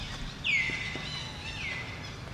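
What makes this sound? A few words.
animal calls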